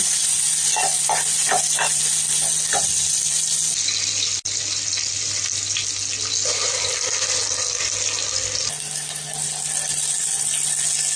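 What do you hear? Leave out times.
Whole spices tipped from a plate into a deep aluminium pot, with a few knocks and clinks.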